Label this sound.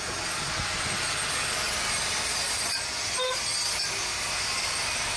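angle grinder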